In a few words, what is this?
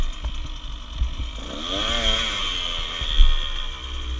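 dirt bike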